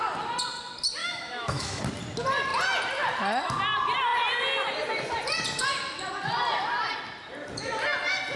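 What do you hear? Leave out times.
Volleyball players calling and shouting to each other during a fast rally, with sharp smacks of the ball being passed, set and hit, echoing in a large gym.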